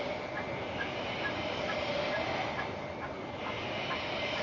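Factory machinery running with a steady hum and hiss, and a light, regular clicking about twice a second.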